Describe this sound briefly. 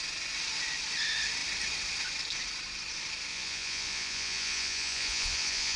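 Go-kart engine running at speed through corners, heard from a camera mounted on the kart, with wind rumbling on the microphone.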